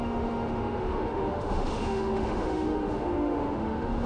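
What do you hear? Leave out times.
Cummins ISL straight-six diesel and Allison automatic transmission of a 2003 New Flyer D40LF transit bus running under way, heard from inside the bus, its engine tone drifting and shifting in pitch.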